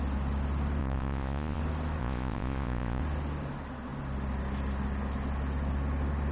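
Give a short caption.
Car engine hum and road noise from a moving car.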